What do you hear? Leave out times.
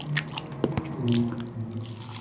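Close-miked chewing of a thick, rare-cooked beef steak, with many wet mouth clicks.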